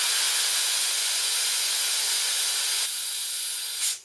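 Compressed air hissing steadily out of a belt-drive workshop air compressor's tank as it is drained to empty. The hiss drops a little about three seconds in, flares briefly and then cuts off suddenly just after four seconds.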